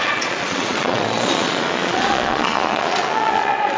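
Ice hockey play in a rink: a few sharp clacks of sticks and puck, at the start, about a second in and near three seconds, over steady, echoing arena noise with scattered spectator voices.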